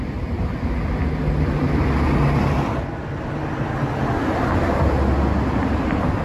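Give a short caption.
Street traffic: vehicles passing on the road.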